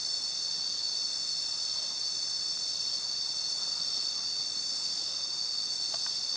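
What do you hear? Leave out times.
A steady, high-pitched insect chorus: many shrill calls layered into one continuous, unbroken drone.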